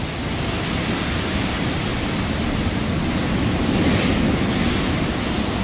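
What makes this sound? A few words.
wind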